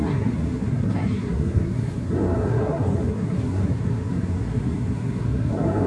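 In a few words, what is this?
train horn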